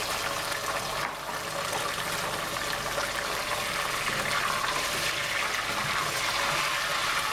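Raw beef pieces frying in hot oil with browned onions, a loud steady sizzle as the meat's juices hit the oil, with a wooden spoon stirring them in the pot.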